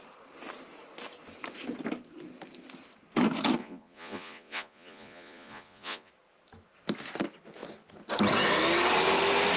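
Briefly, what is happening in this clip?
A few knocks and clicks.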